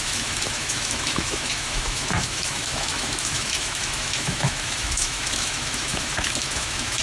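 Steady rain falling, an even hiss with many small drop taps and a few sharper taps through it.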